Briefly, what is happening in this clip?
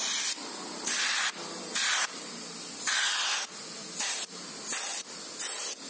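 Airbrush spraying paint.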